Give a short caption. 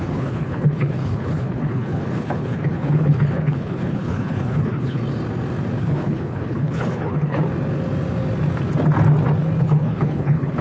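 SANY hydraulic excavator's diesel engine running steadily under working load as the boom and bucket move, with a few sharp metallic clanks scattered through.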